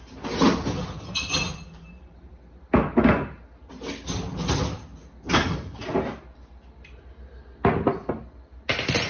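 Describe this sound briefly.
Kitchen clatter from someone moving about and handling doors and dishware: a string of short knocks, bangs and clinks in about six bursts.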